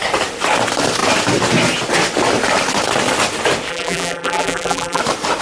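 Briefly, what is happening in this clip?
Small dog's paws and claws pattering and clicking on a bare floor as it runs and scrabbles after a laser dot.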